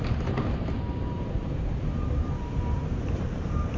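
Steady outdoor rail-yard ambience: a continuous low rumble with wind on the microphone, a few faint brief tones and light clicks.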